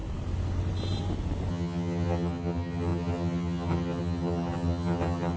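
Bajaj Pulsar 150's single-cylinder engine running steadily while riding, a low hum with wind noise on the helmet-mounted microphone.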